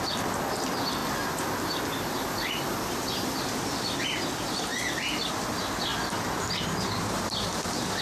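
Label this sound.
bird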